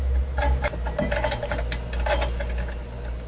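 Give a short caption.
Small irregular metal clicks and taps of a nut, washers and bolt being handled and started by hand in a steel step bracket, over a low steady hum.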